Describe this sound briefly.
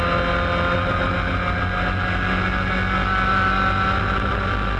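Laydown enduro racing kart's engine running at speed, picked up close on the kart.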